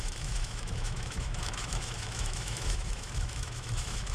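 Vehicle driving on a wet road in heavy rain, heard from inside the cabin: a steady low rumble of engine and tyres under the hiss of rain on the windshield and roof.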